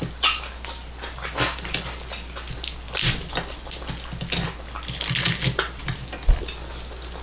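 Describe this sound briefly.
Close-up eating of fried chicken: chewing and crunching with wet mouth sounds and many short crackly clicks, some louder than others.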